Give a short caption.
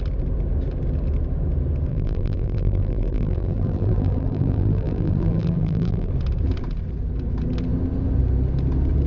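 Mitsubishi Fuso Aero Ace coach on the move, heard from inside the passenger cabin: a low diesel engine drone whose pitch rises and falls several times as the bus accelerates and eases off, over steady tyre and road noise with scattered light clicks.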